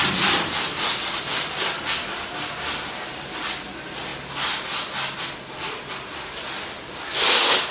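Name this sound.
paint stroke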